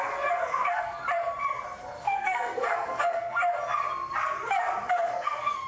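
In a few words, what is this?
dogs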